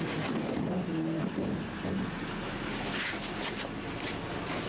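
The lid of a large plastic waste bin is heaved up and flipped open, with knocks and clatters about two and a half to three and a half seconds in.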